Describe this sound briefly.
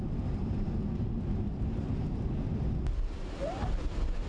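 Wind rumbling on the microphone outdoors.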